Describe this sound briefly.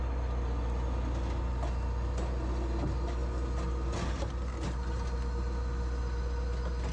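LKT 81 Turbo skidder's diesel engine running hard while its winch drags a bundle of logs in on the cable, with scattered knocks and scrapes.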